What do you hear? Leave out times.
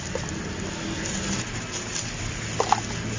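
Clumps of wet sand being squeezed and crumbled by hand into shallow water in a plastic tub.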